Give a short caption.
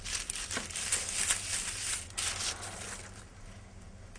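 Hands pressing and smoothing a sheet of hot almond paste on baking paper, the paper crinkling and rustling under them.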